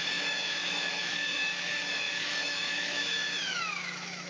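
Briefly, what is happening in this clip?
Makita electric rotary polisher with a wool pad buffing a solid-surface countertop, its motor giving a steady high whine.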